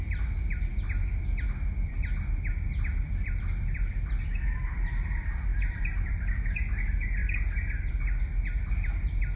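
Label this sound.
birds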